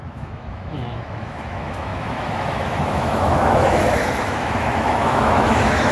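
A vehicle passing on the road: its noise swells gradually over about four seconds and stays loud near the end.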